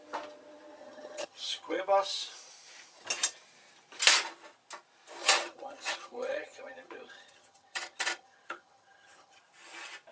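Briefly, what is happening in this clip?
Scattered knocks and clatter of objects being picked up and set down on a workshop bench, with a man muttering a few words in between.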